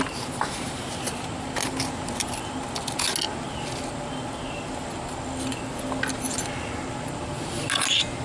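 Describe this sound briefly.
Small metallic clicks, taps and scrapes of hand tools and parts being worked in the open distributor of a Massey Harris tractor, as the old ignition points and condenser are taken out. The sounds come scattered.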